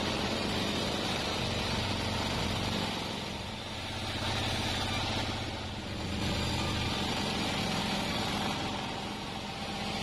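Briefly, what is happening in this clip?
Large band sawmill running and cutting cananga (ylang-ylang) logs.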